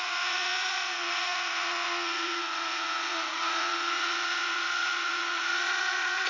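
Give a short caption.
Corded rotary multi-tool spinning a small wire brush against a bare aluminium fuel tank to strip paint: a steady, high motor whine whose pitch wavers slightly as the brush is worked over the metal.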